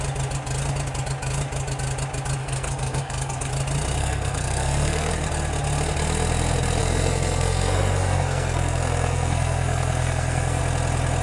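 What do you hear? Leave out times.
International Harvester Neuss-built diesel engine of a backhoe loader running shortly after a cold start, without glow plugs, intake heater or ether, on a freshly re-timed injection pump.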